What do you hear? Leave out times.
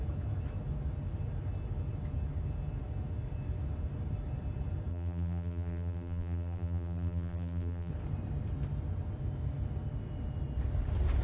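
Cabin noise of a Boeing 747-400 landing: a steady low rumble of engines and airflow.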